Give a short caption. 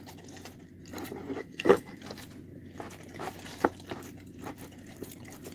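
A dog eating from and licking its food bowl: wet tongue-lapping and smacking, with irregular sharp clicks and knocks against the bowl, a few much louder than the rest.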